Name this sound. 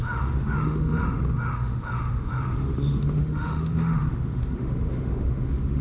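crow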